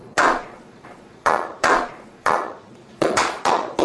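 A slow clap of sharp single hand claps that start about a second apart and come quicker and quicker, each with a short echo.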